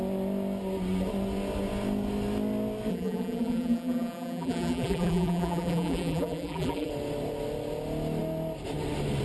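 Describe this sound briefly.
Opel Kadett C hillclimb race car's engine running hard at high revs, heard from inside the cabin.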